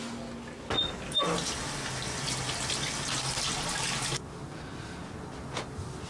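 Two sharp knocks, then a bathroom sink tap running over washing hands for about three seconds before the water stops abruptly. Two light clicks follow.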